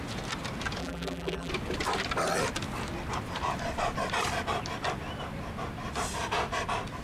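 Dog panting close by in quick, irregular breaths, loudest about two seconds in.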